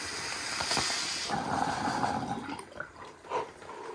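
Water in a glass bong bubbling and gurgling as a long hit is drawn through it, fading out near the end.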